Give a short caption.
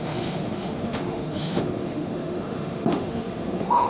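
A cardboard gift box and its contents being handled and closed, with scattered rustles and a few sharp taps and clicks. Behind it runs a steady high-pitched drone.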